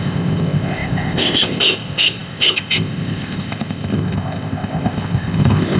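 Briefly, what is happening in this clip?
Motorcycle engines running and revving.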